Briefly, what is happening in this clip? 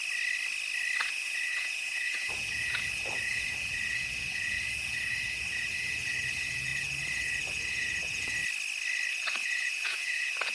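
Night insect chorus.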